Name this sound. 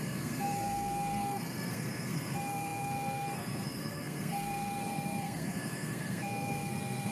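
crossing alarm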